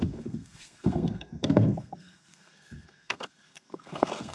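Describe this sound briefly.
Kayak paddle strokes in shallow water: four or five separate swishes and splashes of the blades as the kayak pulls away from the shore, with a few light knocks in between.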